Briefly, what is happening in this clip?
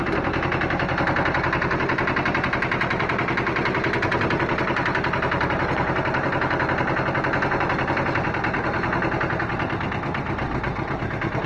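Small Honda tractor's diesel engine running, heard loud and close from inside the cab just after a cold start on glow plugs.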